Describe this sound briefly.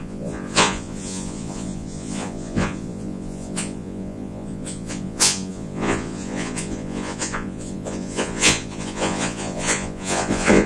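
Paperback book pages being handled and turned.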